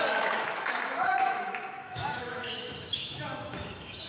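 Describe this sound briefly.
A basketball bouncing on a hardwood gym floor and sneakers squeaking in short, high squeals as players cut and stop, with players' voices calling out.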